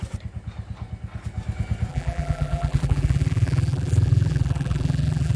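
Motorcycle engine running with a steady low pulsing beat; about two and a half seconds in it gets louder as the bike pulls away.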